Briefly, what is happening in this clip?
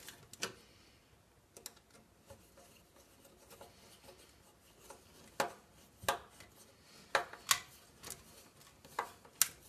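Screwdriver turning the triangle-head screws back into a toaster's base plate.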